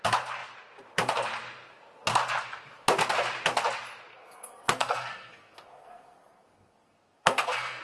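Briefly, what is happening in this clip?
Pistol shots from several shooters in a slow-fire precision final.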